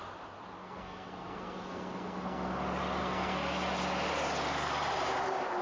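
Semi truck driving along a highway, its engine hum and tyre noise growing louder from about one and a half seconds in and staying strong as it comes close.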